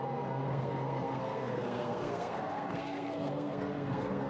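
Outboard engines of Formula 2 tunnel-hull racing powerboats running at high revs, the engine note steady with slight wavers in pitch.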